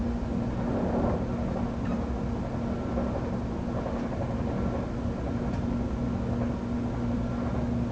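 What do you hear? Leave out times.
Hankyu 3300 series resistance-control electric train running at speed, heard from inside the car. There is a steady rumble of the running gear with a constant hum, and a few short louder knocks along the way.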